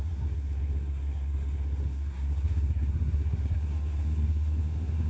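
Hitachi diesel-electric locomotive 4518 running as it pulls slowly in along the platform, a steady low engine drone.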